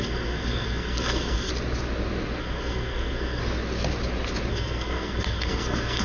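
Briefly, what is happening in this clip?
Light clicks and taps of hand tools and power antenna parts being handled at a workbench.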